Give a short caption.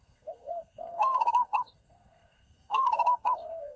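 Zebra doves (perkutut) cooing: phrases of short rolling coo notes repeated in quick succession.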